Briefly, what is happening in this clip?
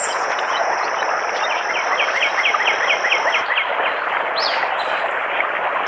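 Natural outdoor ambience of birds and insects over a steady background hiss.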